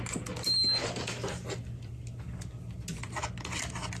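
Small scattered clicks and taps of multimeter test leads and probes being handled over a steady low electrical hum, with a brief high beep just under a second in.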